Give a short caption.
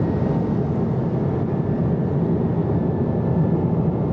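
Steady cabin noise of a Boeing 777-200 in cruise, heard inside the cabin: the dense rush of airflow and the drone of its jet engines, with a faint high whine whose pitch jumps abruptly a few times.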